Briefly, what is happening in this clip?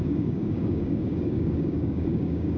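Airliner cabin noise during the climb after takeoff: a steady, low rumble of engines and rushing air, with a few faint steady tones above it.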